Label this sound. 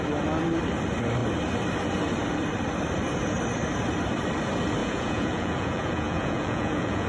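train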